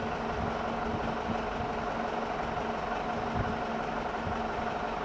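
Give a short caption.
Excavator engine idling steadily with an even hum, holding a hung concrete well element while it is lowered into place.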